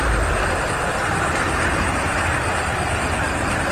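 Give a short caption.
Homemade Vietnamese rice combine harvester with a 120-horsepower engine, running steadily as it cuts rice, making a continuous machine noise.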